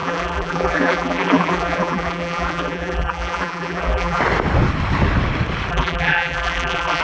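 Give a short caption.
Wind rushing over the microphone of a bike riding a leaf-covered forest trail, with the tyres rustling over dry leaves and frequent low knocks from the bumpy ground.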